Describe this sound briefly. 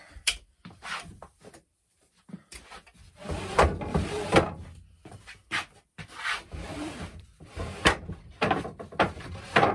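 Wooden bed slats and frame being worked by hand: scattered knocks, taps and rubbing of timber.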